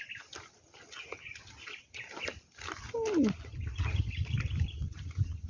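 Animal calls, with one cry about two and a half seconds in that falls steeply in pitch, over a low rumble in the second half.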